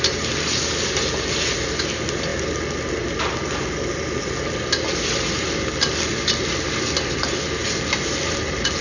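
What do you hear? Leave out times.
Raw chicken pieces frying in oil and onion masala in a steel wok, stirred with a metal spatula that clicks and scrapes against the pan, over a steady rush from the gas wok burner.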